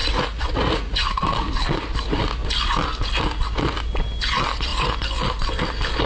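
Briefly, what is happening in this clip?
Close-miked biting and chewing of frozen shaved-ice chunks: a continuous run of loud, crisp crunches as the ice is bitten off and crushed between the teeth. A steady low hum lies underneath.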